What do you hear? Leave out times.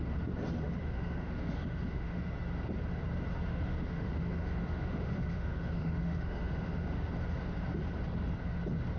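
Running noise from inside a limited express train at speed: a steady rumble of wheels on the rails, with a few faint clicks.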